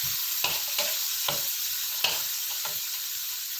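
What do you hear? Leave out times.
Diced carrots, anchovies and chili paste sizzling in oil in a coated wok, a steady hiss that eases slowly.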